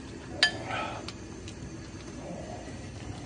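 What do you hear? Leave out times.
Metal ladle clinking and scraping against a stainless steel pan and a ceramic bowl as soup is ladled out.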